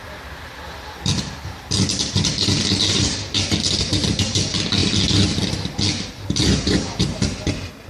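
High-voltage cable arcing as it burns: a rough, rapid crackling with a low buzz that breaks out about half a second in, runs on in surges, and dies down near the end.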